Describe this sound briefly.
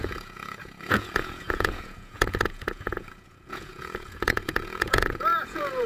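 Off-road motorcycle engine running at low revs and rising and falling with the throttle while the bike climbs a rocky trail, with frequent sharp knocks and clatter from rocks and the bike's suspension.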